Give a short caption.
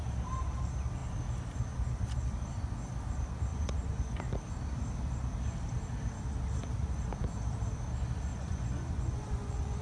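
Insects trilling steadily in the background, a high-pitched evenly pulsed drone, with a low rumble and a few faint ticks.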